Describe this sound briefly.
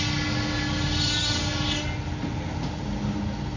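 CNC router machinery running with a steady hum and a high, multi-toned whine.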